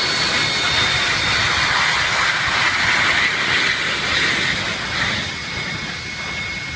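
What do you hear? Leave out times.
A jet airliner's engines running with a steady high whine over a loud rush.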